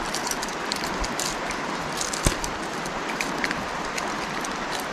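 Steady running river water, with scattered light ticks and a single sharp knock about two and a half seconds in.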